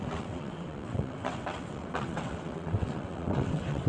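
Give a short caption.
A train running, heard from aboard a carriage: a steady rumble of wheels on rail with irregular clicks and knocks as the wheels pass over rail joints.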